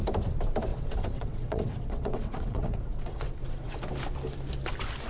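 A boat engine running steadily at idle, under a run of knocks, scrapes and clatters from a plastic bait barrel being handled and tipped over the rail to free a trapped great black-backed gull.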